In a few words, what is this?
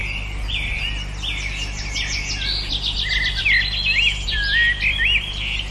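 birds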